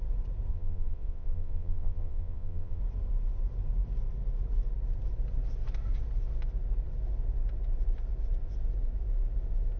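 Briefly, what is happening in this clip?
Ford EcoSport driving along a rough unpaved track, a steady low road and tyre rumble.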